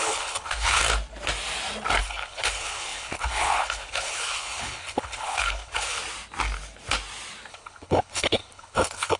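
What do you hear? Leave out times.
Reusable pet hair roller with a red fabric drum rolled in quick strokes over a foam floor mat, giving scraping swishes broken by sharp clicks.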